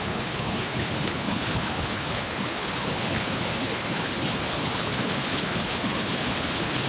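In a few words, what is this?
waterfall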